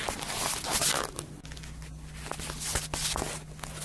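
Handling noise from a handheld camera moved around close to the head: rustling with several sharp clicks and knocks, over a faint steady low hum.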